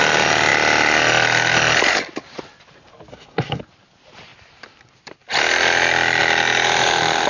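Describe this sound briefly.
Milwaukee cordless reciprocating saw cutting through a log.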